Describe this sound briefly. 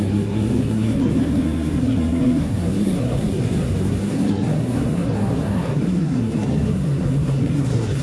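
Motorcycle engine running steadily at cruising speed, with wind and road noise.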